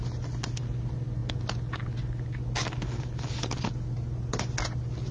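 A few faint clicks and a brief rustle of trading cards and plastic card holders being handled, over a steady low hum.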